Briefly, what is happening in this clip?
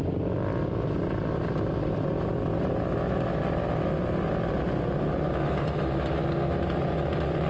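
Yamaha YFZ450 race quad's single-cylinder four-stroke engine at racing throttle, its pitch climbing and dropping as the rider works the throttle and gears.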